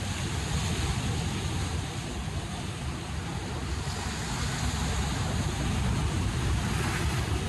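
Sea surf washing and breaking against a rocky shore, swelling a few times, with wind buffeting the microphone underneath.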